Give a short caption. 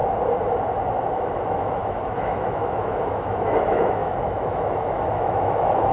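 Electric train running at speed through a long rail tunnel, heard from inside the front of the train.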